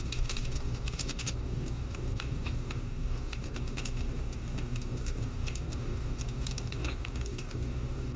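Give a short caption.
Collar-stay rake scraping back and forth over the pins of a padlock's Corbin core, with a collar-stay tension wrench holding tension. It makes rapid, irregular light clicking and scratching, with a few sharper clicks, over a low steady hum.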